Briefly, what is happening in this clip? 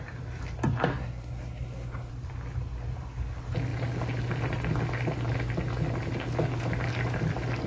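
Food cooking on a stovetop: a dense, steady bubbling crackle.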